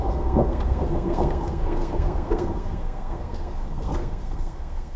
Kos, Greece, rain and thunder
11 April